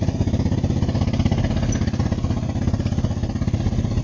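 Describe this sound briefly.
Boat engine on the river running steadily, a low, even drone that holds without a break.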